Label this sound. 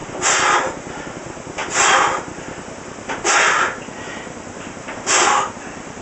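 breathing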